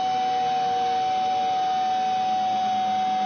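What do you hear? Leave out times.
Electric forklift's motor running with a steady whine over a hiss.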